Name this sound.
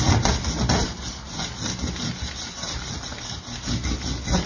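hand saw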